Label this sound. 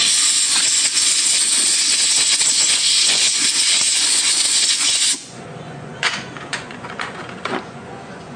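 air blow gun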